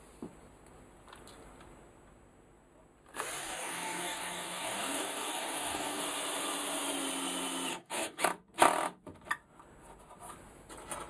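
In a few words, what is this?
drill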